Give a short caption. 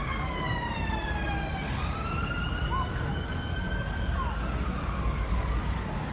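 Emergency vehicle siren wailing.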